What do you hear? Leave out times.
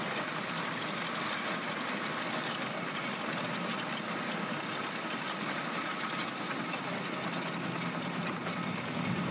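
Motorized rail cart running along the track: its small engine runs steadily under a continuous rattle of the wheels on the rails.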